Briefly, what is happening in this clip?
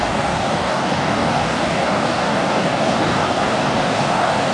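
Mountain stream rushing over rocky whitewater rapids, a steady, even rush of water.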